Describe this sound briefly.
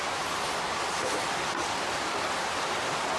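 Steady outdoor background hiss with a few light clicks and knocks from handling a plastic bucket.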